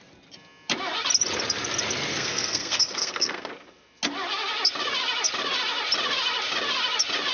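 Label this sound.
truck engine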